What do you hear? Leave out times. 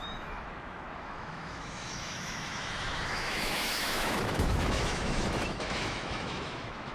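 Jet airliner engine roar.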